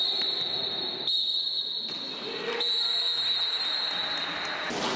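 A long, steady high-pitched signal tone in a futsal sports hall, held for most of five seconds with two brief breaks, then cutting off near the end, over the hall's background noise.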